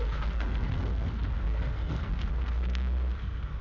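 Heavy, loud low rumble of a coal-hauling dump truck's diesel engine as the truck pulls away along the haul road, easing off a little about three seconds in.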